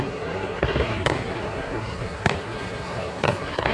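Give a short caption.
Fireworks display: aerial shells bursting in quick succession, dozens of sharp bangs over a continuous crackle.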